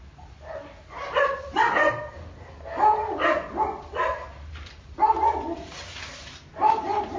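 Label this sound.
dog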